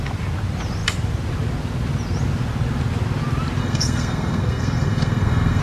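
Outdoor ambience: a steady low hum under a bird's short, high, dipping call repeated about every second and a half, with one sharp click about a second in.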